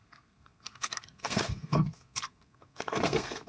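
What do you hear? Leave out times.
Plastic wrapping and paper crinkling and rustling as items are handled and packed into a gift box by hand. It comes in irregular bursts.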